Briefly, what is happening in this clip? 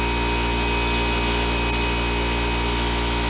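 Sandblast cabinet gun hissing steadily as it blasts abrasive media against a small metal bracket, etching the surface for coating. Under it, a shop air compressor runs with a steady low hum; the whole sound is loud and unbroken.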